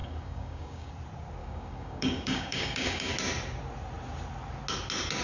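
Hammer tapping a flat steel chisel set against the front wheel-bearing nut on the hub's stub axle, to work the nut loose for taking the tapered roller bearing apart. Sharp metallic strikes in two quick runs, about six and then four.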